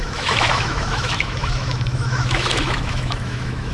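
Shallow water splashing and sloshing in two short bursts, about half a second in and again just before three seconds, over a steady low hum.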